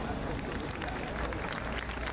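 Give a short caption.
Crowd voices.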